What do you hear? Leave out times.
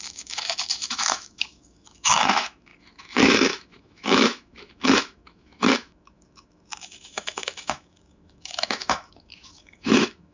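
Close-miked crunching and chewing of freeze-dried candy.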